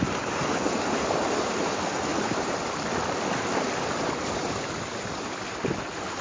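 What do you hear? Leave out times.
Bow wave of a sailboat under way, water rushing and splashing steadily along the hull.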